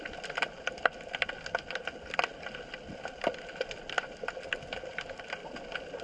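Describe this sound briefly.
Underwater sound picked up by a GoPro lowered beneath a fishing pier: a dense, irregular crackle of short clicks over a steady hum.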